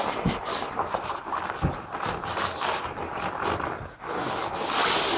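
April Rain bib rain trousers rustling and swishing as the stiff rainwear legs rub and flex while walking, with a few dull footsteps of rubber boots on concrete. The rustling grows louder near the end.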